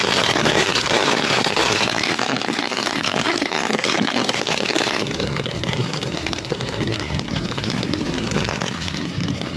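Heavy rain pelting a tent's fabric in a dense patter. About five seconds in, the noise drops suddenly to a lighter, quieter patter.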